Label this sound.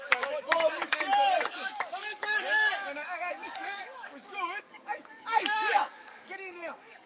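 crowd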